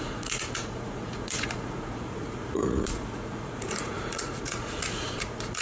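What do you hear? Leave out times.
Kitchen shears snipping and cracking through the shell of cooked king crab legs: a scattered series of short, sharp clicks and crunches.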